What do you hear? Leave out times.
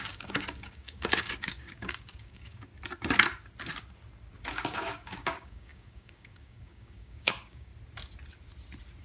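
A trading card trial deck being unpacked by hand.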